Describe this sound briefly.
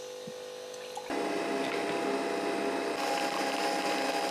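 Nespresso Vertuo capsule coffee machine brewing.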